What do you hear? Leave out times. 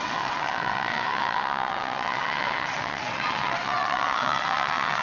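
Indoor basketball game: a basketball bouncing on the hardwood court amid a continuous murmur of spectators' indistinct chatter in the gym.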